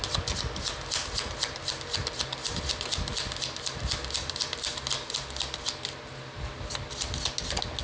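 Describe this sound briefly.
Tarot deck being shuffled by hand.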